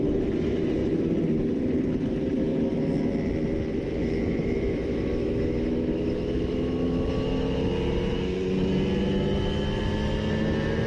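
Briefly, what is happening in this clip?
Several Simson two-stroke moped engines running together at different pitches, their tones rising slowly as the mopeds gather speed.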